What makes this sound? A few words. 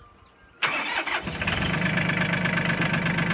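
tractor engine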